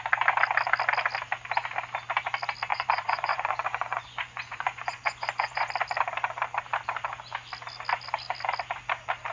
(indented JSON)
{
  "title": "草楠濕地農場, 桃米里, Puli Township - Frogs chirping",
  "date": "2016-04-25 16:07:00",
  "description": "Frogs chirping, Bird sounds\nZoom H2n MS+XY",
  "latitude": "23.95",
  "longitude": "120.92",
  "altitude": "592",
  "timezone": "Asia/Taipei"
}